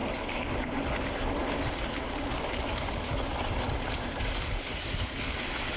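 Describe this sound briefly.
Mountain bike rolling steadily over a bumpy dirt track: tyres rumbling on the ground and the bike rattling, a steady noise with scattered small clicks.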